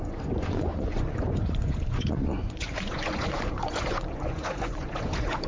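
Wind buffeting the microphone, with water splashing and dripping as a wet anchor rope is hauled in hand over hand beside a kayak, giving many small irregular splashes and drips.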